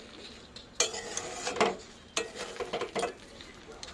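Spoon stirring thick, sticky jujube pickle in a metal karai, clicking and scraping against the pan five or six times, over a faint sizzle of the pickle cooking down.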